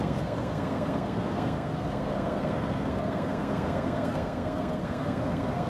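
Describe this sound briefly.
Steady engine and road noise inside the cab of a MAN tractor unit driving at speed.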